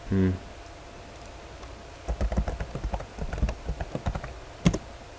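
Typing on a computer keyboard: a quick run of keystrokes from about two to four and a half seconds in, then one sharper single click near the five-second mark.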